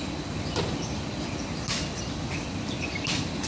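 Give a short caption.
A basketball bouncing on an outdoor asphalt court.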